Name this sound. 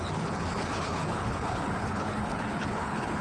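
pickup truck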